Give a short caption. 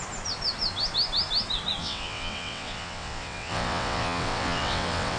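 Willow warbler singing.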